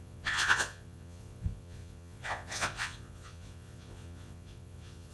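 Camera lens and macro extension tubes being handled and set down on a cloth: two short flurries of clicks and light clatter, about half a second and two and a half seconds in, with a soft thump between them.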